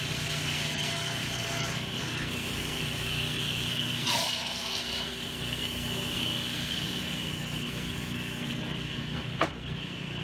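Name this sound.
circular saw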